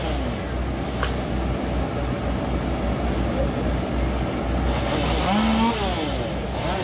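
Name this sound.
engine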